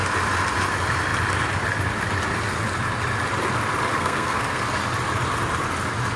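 00 gauge model train, a Bachmann Gresley A4 locomotive hauling Pullman coaches, running steadily along the track: an even noise of the motor and the wheels rolling on the rails.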